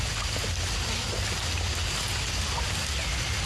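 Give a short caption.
Steady low rumble and faint hiss of outdoor background noise.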